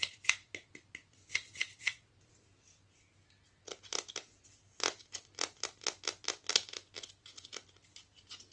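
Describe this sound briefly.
A small pink plastic toy hairbrush handled in the fingers: faint, quick plastic clicks and scratches in two spells.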